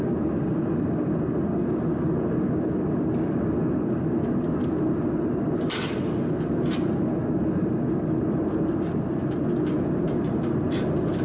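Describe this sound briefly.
Steady, loud mechanical noise of machinery or a fan running.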